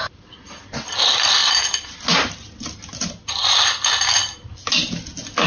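A wooden spatula scraping and stirring a dry, crumbly roasted flour-and-nut mixture in a nonstick frying pan, in a series of short scratchy strokes with a couple of sharp knocks, and raisins are tipped in from a bowl.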